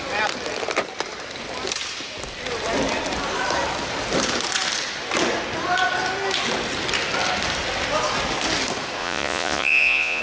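Voices shouting and calling during an inline hockey game, with sharp clacks of sticks and puck scattered throughout.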